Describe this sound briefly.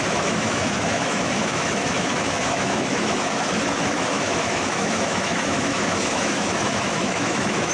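Mountain stream running over rocks: a steady wash of flowing water.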